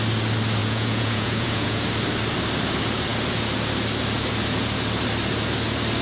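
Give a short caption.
Machinery running steadily: an even rushing noise over a low hum that does not change.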